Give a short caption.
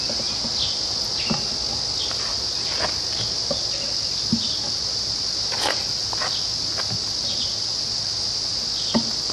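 A steady, high-pitched chorus of summer insects.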